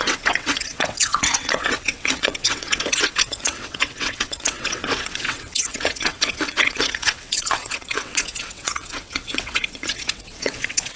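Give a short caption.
Close-miked chewing of raw yellowtail sashimi: continuous mouth and chewing sounds with many small sharp clicks.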